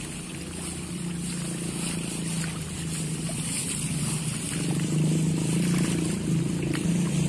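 A small engine hums steadily, growing louder about four and a half seconds in, over the splashing of pangasius catfish churning the pond surface.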